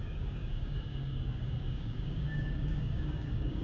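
City street traffic: a steady low rumble of car engines and tyres.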